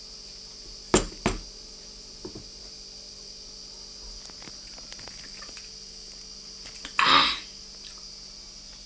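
Two sharp knocks about a second in as the stainless-steel mixer-grinder jar and spoon are handled, then a short loud hiss of breath sucked in through the mouth while tasting the green mango chutney. Steady cricket chirping runs underneath.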